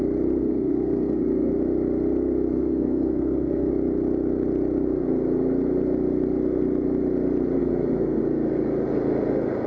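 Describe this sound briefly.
Coleman CT200U mini bike's small single-cylinder four-stroke engine running steadily under throttle while riding.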